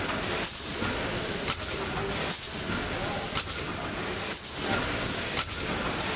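The Bratch pumping station's vertical triple-expansion steam engine running slowly. It makes a steady mechanical clatter and hiss that dips in a regular beat about once a second as the rods go up and down.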